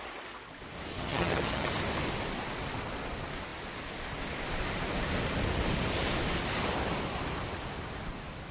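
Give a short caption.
Sea waves breaking and washing in the surf: a loud, continuous rush that swells and eases.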